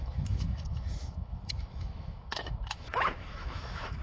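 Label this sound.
wind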